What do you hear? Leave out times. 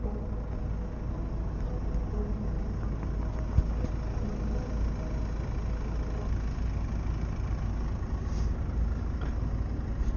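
Car-park traffic: cars with their engines running give a steady low rumble.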